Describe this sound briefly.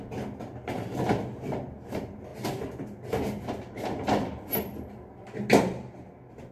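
Metal louvered ceiling light panel being handled and pushed up into its frame: irregular sheet-metal knocks and rattles.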